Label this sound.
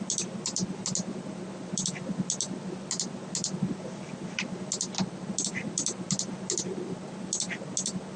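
computer mouse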